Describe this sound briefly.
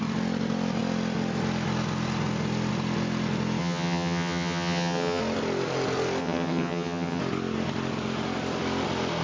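Craftsman riding tractor's Tecumseh 11 hp single-cylinder engine running loud and fast with the throttle turned down.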